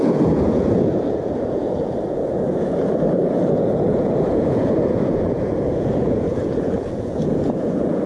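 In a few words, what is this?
ocean waves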